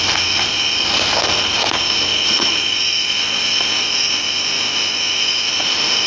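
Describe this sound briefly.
Steady chorus of crickets and other night insects, a constant high trilling. Scattered soft crunches and clicks sound over it.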